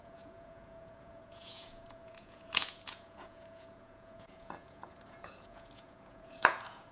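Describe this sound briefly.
Kitchen knife working garlic cloves on a bamboo cutting board: scattered clicks and papery crackles as the cloves are peeled.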